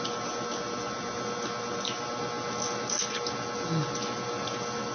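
Wet squishing and smacking of raw lemon flesh being eaten and picked apart by hand, a few short sharp sounds with the loudest about three seconds in, over a steady faint electrical hum.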